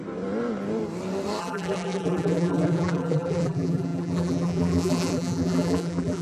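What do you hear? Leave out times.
Wingless sprint car engines racing on a dirt oval, their pitch rising and falling over and over as the cars go through the turns and down the straights.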